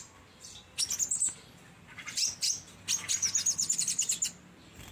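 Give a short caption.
Sogon birds singing: repeated short bouts of very fast, high chattering trills with brief pauses between them.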